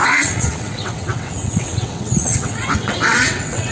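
Domestic ducks quacking: one loud, harsh call just after the start and more calls about three seconds in, with faint high chirps in the background.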